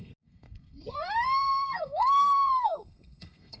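A woman's high-pitched celebratory yell, a drawn-out "Yeah!" then "Woo!", sung out as two long held notes with a quick dip between them. It starts about a second in and lasts about two seconds, over a low steady rumble.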